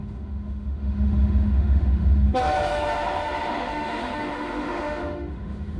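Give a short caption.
BNSF diesel freight locomotive's air horn blowing for a grade crossing.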